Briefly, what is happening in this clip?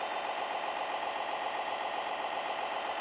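Scale RC hydraulic machines running: a steady simulated diesel engine sound.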